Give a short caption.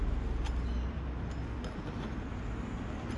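Metal palette knife working paint on a canvas: faint scattered clicks and light scrapes as the blade touches and drags across the surface, over a low hum.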